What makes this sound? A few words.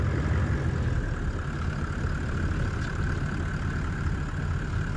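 truck engine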